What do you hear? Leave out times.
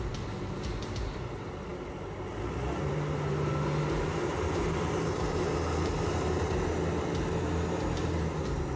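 Diesel engine of agricultural machinery running steadily under load, with a low, even drone.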